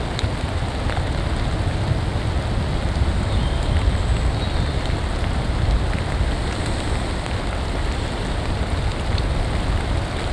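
Steady rain falling, with a few single drops standing out as sharp ticks.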